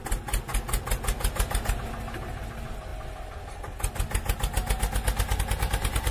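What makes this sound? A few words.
tractor engine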